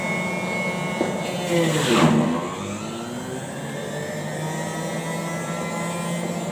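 Panasonic MJ-J176P juicer's electric motor running; about one and a half seconds in its pitch drops sharply as produce is pressed down the chute onto the cutter, the motor slowing under the load, then slowly climbs back to speed. A sharp knock near the end.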